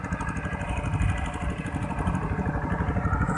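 A faint small engine running steadily with a rapid, even putter.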